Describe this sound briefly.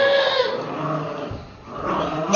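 A toddler's wordless vocalising: two long, high cries, the first rising and falling.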